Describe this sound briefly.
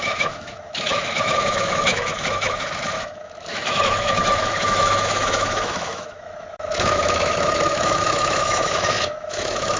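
A long-handled turning tool cutting a large redwood blank spinning on a wood lathe: a continuous rasping cut over a steady whine.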